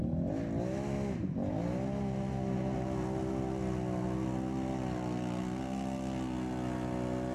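Can-Am Renegade XMR 1000R's V-twin engine running hard at high revs while pushing through deep mud; the revs dip briefly about a second in, then climb back and hold steady.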